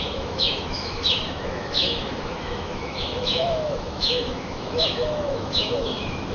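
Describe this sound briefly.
Forest birdsong.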